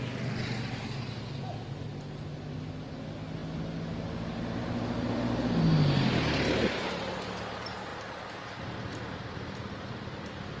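A motor vehicle passing on a road: its engine grows louder, is loudest about six seconds in with its pitch dropping as it goes by, then fades away.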